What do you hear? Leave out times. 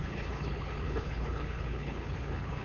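Diesel engine of a 2018 Hitachi ZX170W wheeled excavator running steadily at an even pitch while the boom, arm and bucket are worked.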